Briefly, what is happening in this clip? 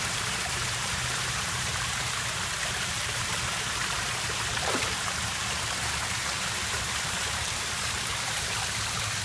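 Small garden waterfall splashing steadily over rocks into a koi pond.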